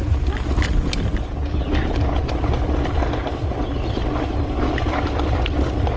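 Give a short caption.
Wind rumbling on the microphone of a handlebar-mounted camera as a mountain bike rolls over a herringbone brick path, with scattered clicks and rattles from the bike.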